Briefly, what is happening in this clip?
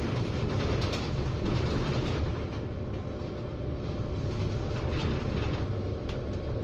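Inside a Proterra BE40 battery-electric transit bus under way: steady low tyre and road rumble through the cabin, with scattered rattles and clicks from the body and fittings.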